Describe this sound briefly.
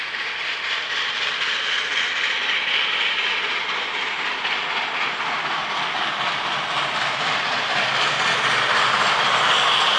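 SNCF 141R Mikado steam locomotive and its train approaching, growing steadily louder and passing close, with the clatter of the carriages on the rails.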